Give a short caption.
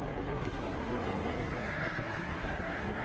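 Go-kart running at racing speed, heard from the driver's helmet with steady wind noise on the microphone, and brief tyre squeals now and then through the corners.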